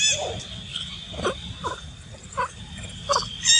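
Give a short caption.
Short high-pitched animal calls, repeated several times.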